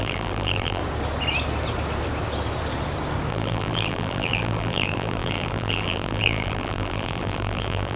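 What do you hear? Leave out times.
River water flowing with a steady rush, and small birds chirping in quick clusters of short high notes throughout. A low steady hum sits underneath.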